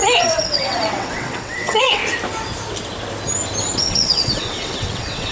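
A small songbird singing a short phrase of high chirps that step downward, repeated three times. A single brief voice-like sound comes about two seconds in.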